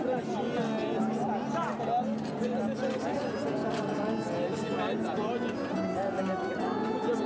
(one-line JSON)
{"title": "Barra, Salvador - Bahia, Brazil - Festival de Artistas de Rua", "date": "2014-03-16 00:21:00", "description": "Caminhando pela orla da praia da Barra em Salvador, me deparo com vários artistas de rua tocando, cantando, brincando, atuando, recitando poesia. Esse era um quarteto de violino, viola, cello e violão. As pessoas ao redor começaram a cantar com os artistas de rua.\nGravado com um simples gravador de mão Sony ICD PX312", "latitude": "-13.01", "longitude": "-38.53", "altitude": "10", "timezone": "America/Bahia"}